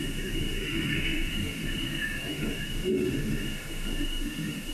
Crane Boom, Zombie Trail, Missouri, USA - Crane Boom
Contact mic attached to a metal lattice boom of a crane abandoned in the woods. The boom is approximately 30 feet long partially suspended above ground. Trees and other plants grow up through the lattice. The wind blows branches and leaves across the boom.